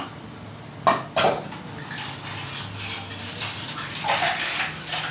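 A small plastic container knocking and clattering against a kitchen sink as it is handled: one sharp knock at the start, two more about a second in, then softer scraping and handling sounds.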